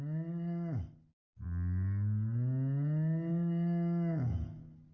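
Cow mooing twice: a short moo that rises in pitch and ends about a second in, then a long moo of about three and a half seconds that rises, holds and drops away at the end.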